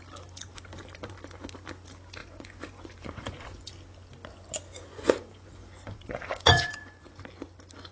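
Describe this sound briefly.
Eating sounds close to the microphone: metal cutlery clicking and scraping against a dish, with chewing.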